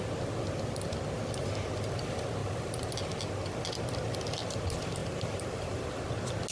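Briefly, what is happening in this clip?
Light, scattered plastic clicks and taps from handling a gaming mouse's shell and cable during reassembly.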